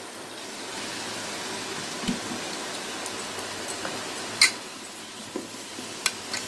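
Onion-tomato masala with tamarind water sizzling steadily in a pressure cooker as toor dal is tipped in and stirred with a metal spoon. A few sharp clicks of the spoon against the pot, the loudest about two-thirds of the way through.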